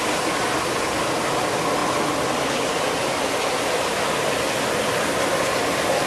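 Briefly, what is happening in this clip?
Steady rush of running water, an even splashing hiss that holds at the same level throughout.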